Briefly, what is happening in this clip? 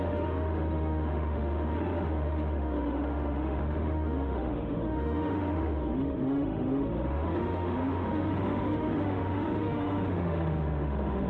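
Snowmobile engine running at speed, its pitch rising and falling with the throttle, over a dense rush of noise.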